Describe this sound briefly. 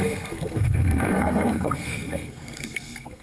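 Scuba diver's exhaled air bubbling out of the regulator, heard underwater.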